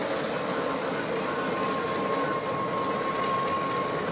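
Lockheed Super Constellation's four Wright R-3350 radial piston engines and propellers running steadily as the airliner taxis, with a thin steady whine over the drone.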